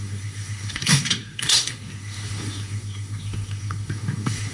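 Crackling from a TeKaDe W367K tube radio's speaker as its volume control is turned: two loud, sharp crackles a little over half a second apart, then fainter scattered crackles, over a steady low hum. The crackling is the sign of a faulty volume control, with the sound coming and going intermittently.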